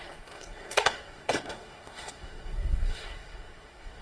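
Tools and metal engine parts handled on a workbench: a few sharp clicks and clanks, about a second apart, then a dull low knock about three seconds in.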